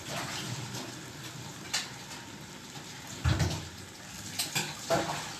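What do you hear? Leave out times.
Meat in sauce sizzling in an aluminium wok while a metal spatula stirs it, with a few sharp clacks of the spatula against the pan.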